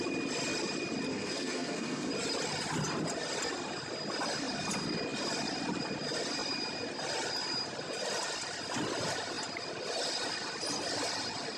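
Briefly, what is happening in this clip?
Vertical form-fill-seal packaging machine running, making four-side heat-sealed pouches: a steady mechanical noise with a repeating beat as it cycles.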